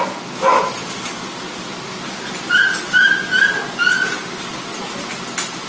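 Dogs at play: two sharp barks in quick succession at the start, then four short, high whining notes about two and a half seconds in.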